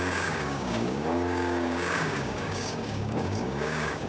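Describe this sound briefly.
Renault Clio competition car's engine, heard from inside the cabin, revved up and down repeatedly in short rises and falls while the car moves slowly.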